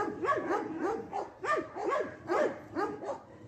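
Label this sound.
dog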